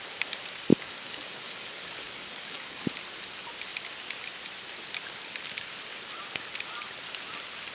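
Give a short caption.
Snowfall pattering steadily on reeds, branches and open water: a soft, even hiss full of small ticks, with a few sharper drops now and then.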